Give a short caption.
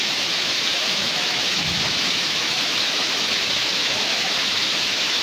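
Heavy rain pouring onto a paved street, a steady, even hiss of splashing drops.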